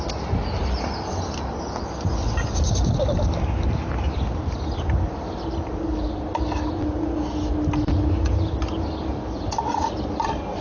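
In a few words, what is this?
traffic, pot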